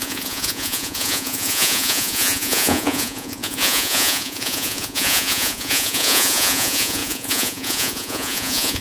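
Clear plastic wrapping crinkling and rustling as a bag's crossbody strap is unwrapped and pulled out of it.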